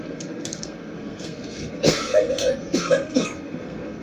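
A person coughing and clearing their throat several times about halfway through, over a steady background hiss.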